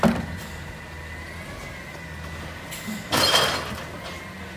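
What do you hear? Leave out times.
McNeilus rear-loader garbage truck idling steadily while recycling is tipped by hand into its hopper.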